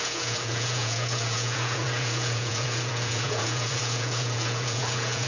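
Caged electric fan running fast, with strips of newspaper tied to its guard fluttering in a rapid crackle. A low steady hum comes in about half a second in.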